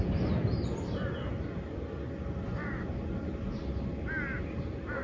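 Birds calling: several short, wavering calls, some higher and thinner than others, over a steady low background rumble.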